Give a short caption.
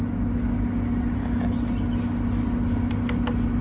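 Steady low machine hum, with a few sharp clicks of a rice cooker's function buttons being pressed.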